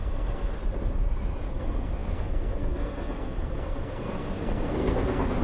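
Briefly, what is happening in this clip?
CSX intermodal freight train's container well cars and trailer flatcars rolling past close by: a steady loud rumble and clatter of steel wheels over the rail joints, with a faint steady ringing tone over it.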